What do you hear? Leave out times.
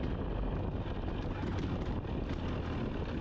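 GasGas EX250 two-stroke dirt bike engine under way, revving up and dropping back in short bursts as the throttle is worked.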